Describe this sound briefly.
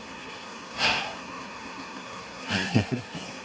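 Shallow mountain creek running over gravel and stones, a steady rush of water.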